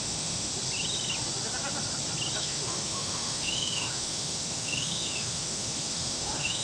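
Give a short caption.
A week-old African sacred ibis chick calling in the nest.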